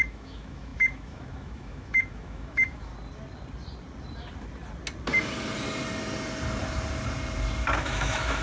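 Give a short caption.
Control-panel key beeps of an HP LaserJet Pro MFP M127 laser printer: five short high beeps as its buttons are pressed.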